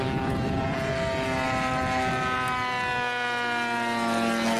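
The 150cc gas engine and propeller of a giant-scale RC Pitts Model 12 biplane, running in flight. The engine note drops slowly in pitch over the first few seconds, then holds steady.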